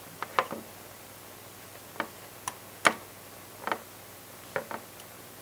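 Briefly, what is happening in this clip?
Small parts of a Bentley scale model car clicking and tapping as gloved fingers press a piece into its engine bay. The clicks are sharp, sparse and irregular.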